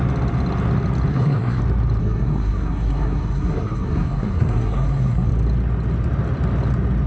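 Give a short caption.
Light aircraft's engine running steadily at low power, heard as a loud, even drone inside the cockpit while the aircraft taxis after landing.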